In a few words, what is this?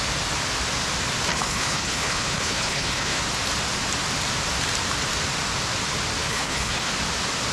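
campfire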